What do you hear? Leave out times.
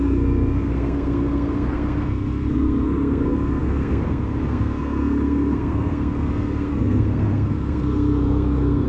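Suzuki DR-Z400SM's single-cylinder four-stroke engine running under way at fairly steady revs, its pitch wavering a little, over a steady rush of wind and road noise.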